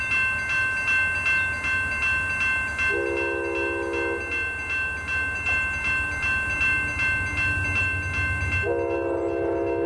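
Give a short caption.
Railroad crossing warning bell ringing in an even, steady rhythm.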